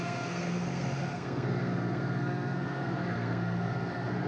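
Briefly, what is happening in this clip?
Twin 300 hp outboard motors running steadily with the boat under way: a continuous low engine drone with a steady high whine over it.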